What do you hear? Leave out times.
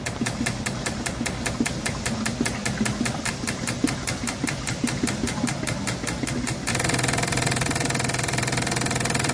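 Eight decapped fuel injectors pulsing on an ultrasonic cleaner and flow bench during a dynamic flow test.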